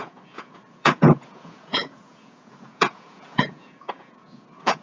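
Scattered short knocks and taps, about ten at uneven spacing, from hands working at a large cardboard box to get it open; a double knock a little over a second in is the loudest.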